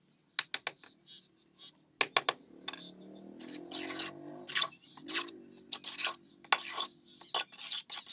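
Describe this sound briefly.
A brick hammer tapping bricks into place on wet mortar with sharp clicks.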